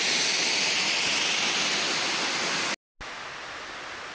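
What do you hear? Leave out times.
Waterfall water rushing, a loud, steady roar.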